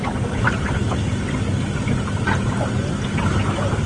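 Water splashing and trickling close by, with many small irregular splashes, as a hooked catfish is brought alongside a fishing boat.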